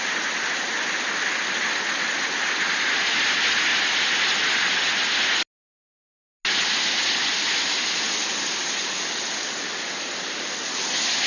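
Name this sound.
weir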